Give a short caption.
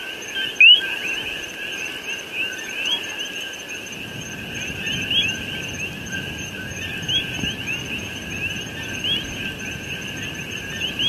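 Night chorus of coqui frogs: a steady bed of high calls.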